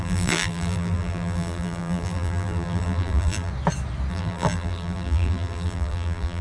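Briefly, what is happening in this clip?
Cleaver chopping garlic on a thick round wooden chopping board: about six sharp chops at irregular intervals, two of them much louder, over a steady low rumble.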